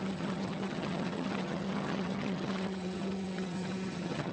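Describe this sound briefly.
A DJI multirotor drone's electric motors and propellers, heard close up from a camera mounted on the frame.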